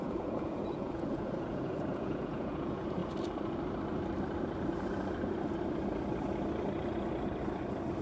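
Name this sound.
boat engine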